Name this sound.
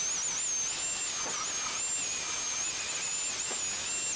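compressed air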